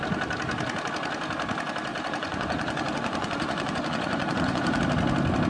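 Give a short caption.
Single-cylinder diesel engines of two-wheel walking tractors running under load as they pull loaded trailers through deep paddy mud, getting louder as they come closer.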